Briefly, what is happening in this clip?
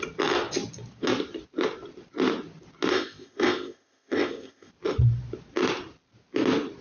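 Chewing a mouthful of Volokonovka natural chalk.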